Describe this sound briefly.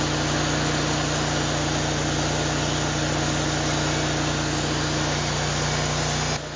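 Wood-Mizer LT40 band sawmill running.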